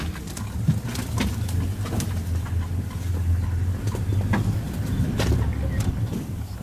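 Safari vehicle's engine running with a low steady hum, with irregular knocks and rattles over it. The hum fades near the end.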